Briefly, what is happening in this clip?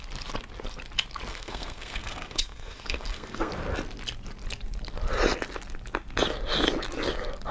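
Close-miked eating of stewed pork: biting into and chewing the meat and skin, with many short, sharp mouth clicks and smacks.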